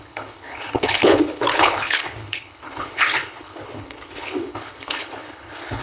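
Bath water splashing and sloshing as a toddler moves in the tub. There are several short splashes, the sharpest about a second in.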